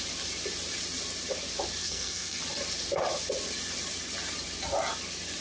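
Diced onions sizzling faintly as they sauté in oil in a soup pot, with a few soft knocks and scrapes of the stirring utensil against the pot, the loudest about two and a half seconds in.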